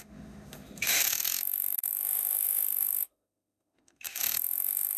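Cordless impact wrench driving a bolt on a wheel loader's bucket-cylinder pin retainer plate, in two runs with a dead break of about a second between them.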